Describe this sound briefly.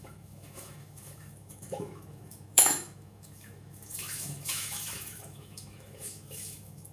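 Soap-lathered bath sponges squeezed and pressed in a sink of water: wet squelches and splashes.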